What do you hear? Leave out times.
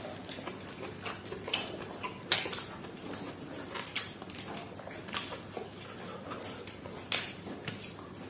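Eating sounds: chewing, lip smacks and scattered sharp clicks from people eating with their hands.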